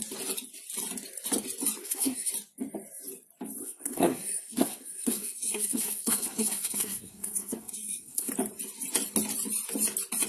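Wire whisk beating a thin cornflour-and-flour batter in a stainless steel bowl, its wires clinking and scraping against the bowl in quick, irregular strokes.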